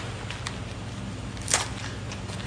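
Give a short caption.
Cuben fiber (Dyneema composite) fabric crinkling and crackling as hands fold and press it, in irregular bursts.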